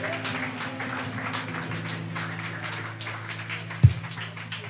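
Scattered applause from a small audience, thinning out into separate claps over a steady low hum. A single dull thump about four seconds in is the loudest sound.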